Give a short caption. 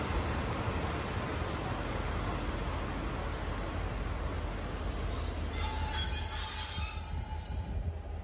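Taiwan Railways' old blue ordinary-train carriages braking into a station, heard through an open window.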